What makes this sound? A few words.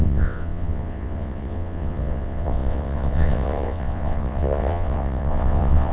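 wind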